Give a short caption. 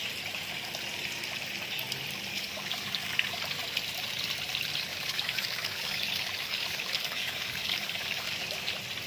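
Steady trickle and splash of flowing water into a garden koi pond.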